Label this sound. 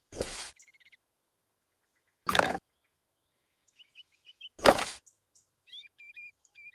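shovel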